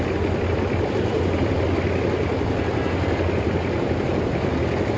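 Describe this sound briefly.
Hyundai 220LC crawler excavator's diesel engine running steadily under load as the machine digs soil and swings its boom.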